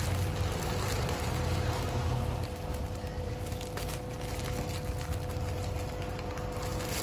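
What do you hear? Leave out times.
Clear plastic fish-shipping bag being handled, rustling and crinkling as its knotted neck is worked open and the bag is lowered into a tub of water. Under it runs a low background rumble and a steady faint hum.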